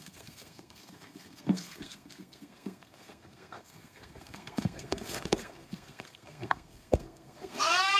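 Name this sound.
lamb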